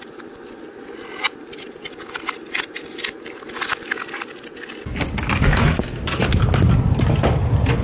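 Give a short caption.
Sporadic clicks and clacks from a Royal Safari II manual portable typewriter being worked by hand.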